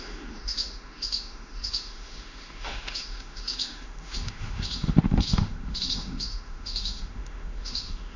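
Short high chirps repeating about twice a second, from a bird or insect calling in the scrub. About four and a half seconds in there is a louder low rustle and thump.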